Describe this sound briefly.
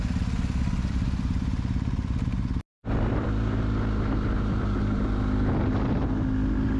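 Motorcycle engine running steadily under way on the road.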